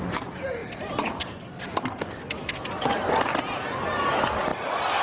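A tennis rally with a string of sharp racket-on-ball hits and bounces at an irregular pace. About four and a half seconds in, the crowd breaks into applause and cheering as the point is won with a put-away.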